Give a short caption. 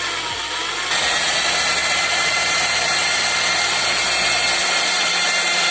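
Electric hand drill boring out the rivets that hold the bush (bearing) plate on a mixer grinder motor housing, the bit grinding into metal. The motor whine rises and falls in pitch as the speed changes.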